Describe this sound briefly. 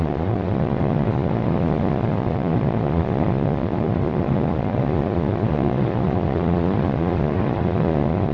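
Scania P410 truck driving at a steady speed, heard from inside the cab: an even rush of road and wind noise with a constant engine and driveline hum, unchanging throughout.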